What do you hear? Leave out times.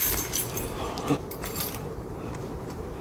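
Scattered clinks, clicks and rustles of small objects being handled.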